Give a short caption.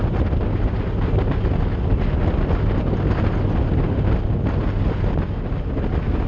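Steady wind rush on the microphone of a moving motorcycle, with engine and road noise underneath.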